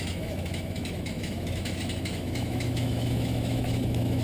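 Steady low engine hum that grows louder about two and a half seconds in.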